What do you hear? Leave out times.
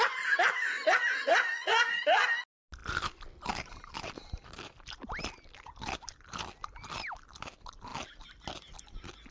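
A cat biting and chewing.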